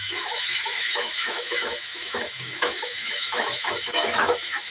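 A wooden spatula stirring and scraping prawns and spiced masala around a metal karahi, irregular scrapes and light taps over a faint sizzle, as the masala is fried down.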